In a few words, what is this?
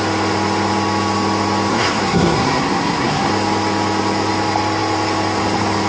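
mains hum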